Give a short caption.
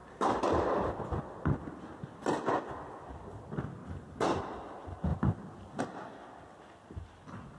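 Tennis rallies on an indoor court.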